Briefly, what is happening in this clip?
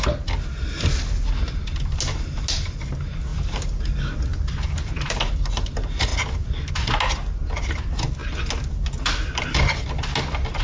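Hand tools working wire at a metal electrical box: scattered small clicks and taps of pliers and wire strippers on wire and steel.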